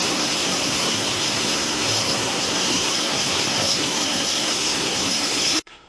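Jet airliner engines during takeoff: a steady rushing noise with a faint high whine that cuts off suddenly near the end.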